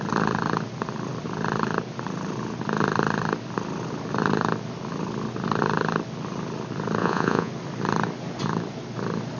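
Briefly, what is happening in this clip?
Grey domestic cat purring softly right at the microphone.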